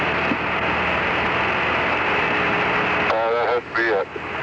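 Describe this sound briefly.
Apollo 14 air-to-ground radio link hissing with static and a faint steady hum.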